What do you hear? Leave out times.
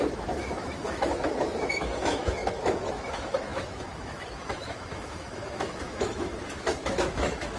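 New York City Subway 1 train running along elevated track.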